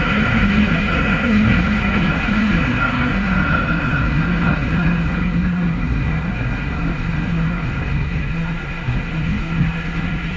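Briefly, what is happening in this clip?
Steady engine and road rumble inside a car's cabin as it drives slowly in traffic.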